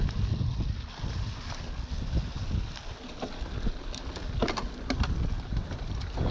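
Wind on the microphone of a mountain-bike action camera and the rumble of a Specialized Epic Comp full-suspension mountain bike riding fast over a bumpy grass track. Scattered rattles and knocks from the bike come thickest past the middle.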